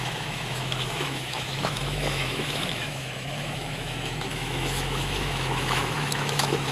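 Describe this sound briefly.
A Jeep Wrangler YJ's engine running at low speed as it crawls through a deep, muddy water hole, with water sloshing and splashing around its tyres.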